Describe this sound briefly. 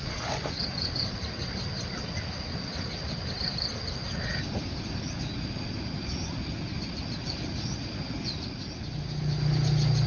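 Insects trill steadily and thinly in the background.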